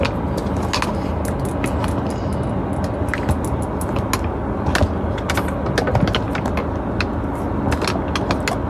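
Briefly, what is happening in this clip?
Scattered small clicks, taps and knocks from a phone being handled and positioned, over a low steady hum.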